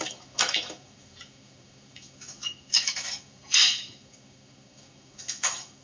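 Cooked crab shell being cracked and picked apart by hand: a scatter of short, sharp cracks and clicks, with a cluster about three seconds in and the loudest crack just before four seconds.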